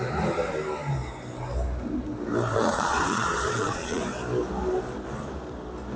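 Downtown street noise with passing motor traffic. About two and a half seconds in, a louder hissing rush lasts a little under two seconds.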